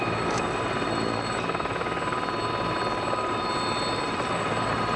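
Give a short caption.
Mil Mi-17 twin-turbine helicopter running on the ground with its main rotor turning: a steady high whine from the turbines over the rapid churning of the rotor.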